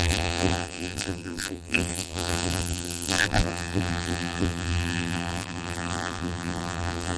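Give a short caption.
Fishing-rod handling noise as a spinning reel is cranked to retrieve a lure, with irregular clicks and scrapes from the reel and the angler's hands.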